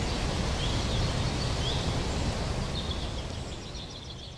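Outdoor ambience: small birds chirping, with a rapid trill in the second half, over a steady low rumbling noise, the whole fading out toward the end.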